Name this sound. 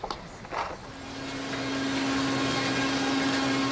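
factory machinery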